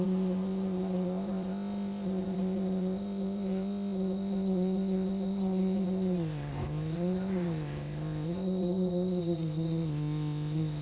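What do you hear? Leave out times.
TBS Discovery quadcopter's electric motors and propellers buzzing at a steady pitch, heard from the camera on board.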